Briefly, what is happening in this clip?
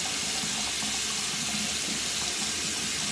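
Sink faucet running hot water in a steady, even rush.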